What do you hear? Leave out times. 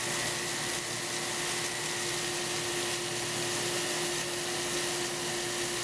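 CNC cylindrical grinder running during straight grinding of a steel shaft: a steady hiss of the spinning grinding wheel and splashing coolant, over a constant machine hum.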